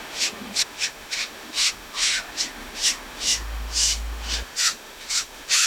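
Silicone pastry brush swishing melted butter across raw bread dough: faint, soft strokes at about two a second. A brief low hum comes in about three and a half seconds in and cuts off a second later.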